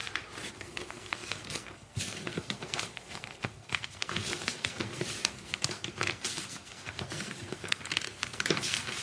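Clear plastic foil crinkling and rustling in irregular handfuls as it is handled, lifted and pressed over a mound of powdered Bengal-fire composition to work in its plastic binder.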